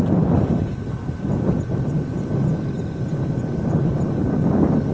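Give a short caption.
Twin turbofan engines of an Embraer regional jet landing: a steady rumbling noise with a faint high whine, buffeted by wind on the microphone.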